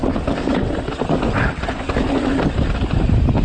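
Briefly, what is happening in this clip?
Mountain bike ridden down a dirt trail: tyre noise and the bike rattling over rough ground, with wind buffeting the microphone.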